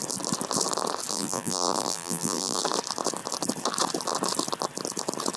Pakalniai, Lithuania, atmospheric VLF
standing with VLF receiver on the ancient mound. distant lightnings....
Utenos apskritis, Lietuva, 23 June 2020, 14:20